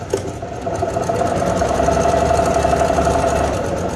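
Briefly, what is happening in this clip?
Brother PQ1500 straight-stitch sewing machine stitching through the layered edge of a cloth pad.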